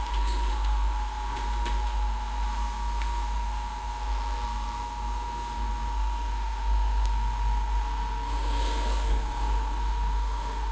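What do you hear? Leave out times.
Steady electrical mains hum.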